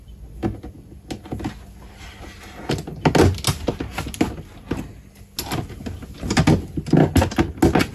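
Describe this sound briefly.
A clear plastic storage box and a small cooling fan being handled and fitted together.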